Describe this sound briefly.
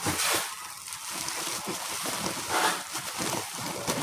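Clear plastic bags and wrapping crinkling and rustling irregularly as bundles of folded clothes are handled and pushed into them.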